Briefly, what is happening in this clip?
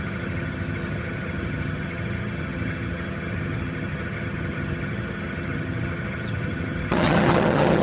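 A road-train prime mover's diesel engine idling steadily.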